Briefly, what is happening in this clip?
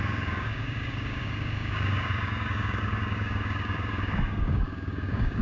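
Suzuki KingQuad 750 ATV's single-cylinder four-stroke engine running steadily under way on a dirt road.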